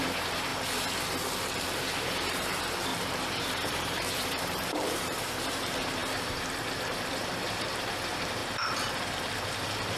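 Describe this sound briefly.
Chicken pieces frying with ground spices in oil in a non-stick pot, a steady sizzle as a wooden spatula stirs them. Three sharp knocks stand out.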